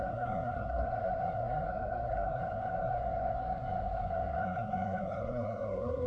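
Drone motors and propellers whining steadily over a rush of prop and wind noise, the pitch falling near the end.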